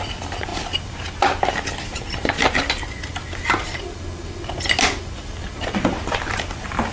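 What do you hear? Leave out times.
Irregular light metallic clicks and knocks, a few of them sharp, with some rustling, as gloved hands work a timing belt onto the cam sprockets and idler pulleys of a Subaru engine. A steady low hum runs underneath.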